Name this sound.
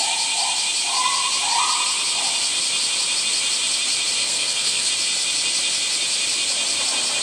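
cicadas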